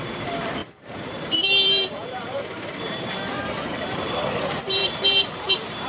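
Vehicle horn beeping: one beep about one and a half seconds in, then two short beeps in quick succession near the end, over street noise and voices.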